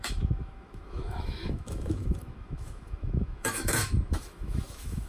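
Tableware being handled: a sharp click just after the start and a few soft knocks, then a loud scrape and clink of a fork against the plate about four seconds in, while fried fish is cut.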